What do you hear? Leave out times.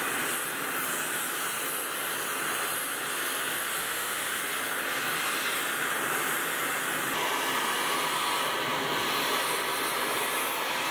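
Oxy-acetylene torch with a rosebud tip, its flame hissing steadily as it heats a band saw's bearing casting to melt the old babbitt out.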